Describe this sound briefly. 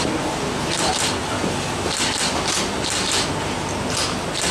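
Camera shutter firing over a dozen times at an uneven pace, some shots in quick pairs.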